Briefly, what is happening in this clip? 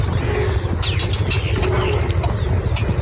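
Donkey cart loaded with soil rolling along a dirt track.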